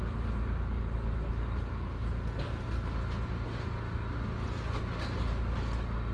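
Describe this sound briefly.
A steady low mechanical drone with a faint steady whine, over which a steel trowel clicks and taps on brick as a brick is set and tapped down into the mortar.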